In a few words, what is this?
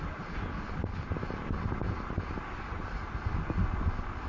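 crickets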